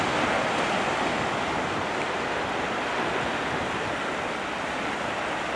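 Ocean surf breaking and washing against the rocks at the foot of sea cliffs: a loud, steady rush of water.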